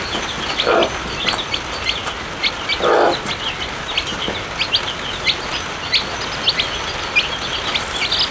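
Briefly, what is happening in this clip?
Chicks peeping constantly in short high cheeps.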